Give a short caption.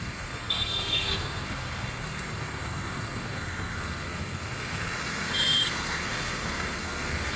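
Steady distant rushing drone of an IndiGo Airbus A320-family jet's engines at low power as it taxis along the runway.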